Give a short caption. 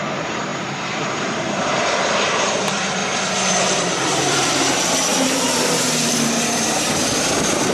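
CASA C-295 twin-turboprop's engines and propellers growing steadily louder as it comes in low overhead on landing approach.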